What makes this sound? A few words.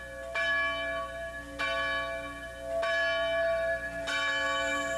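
bell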